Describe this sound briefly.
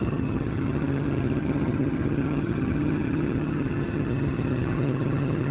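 Triumph Scrambler 1200 XC's 1200 cc parallel-twin engine running under way in city traffic. Its pitch rises and falls several times as the bike accelerates and slows.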